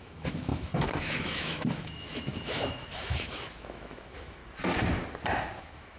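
A wooden front door being handled and shut, with sharp clunks of the latch and door against the frame about a second in, then another louder clatter of knocks about five seconds in.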